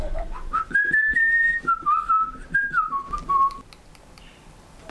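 A person whistling a short tune of a few clear notes that rise, hold, and then step down in pitch.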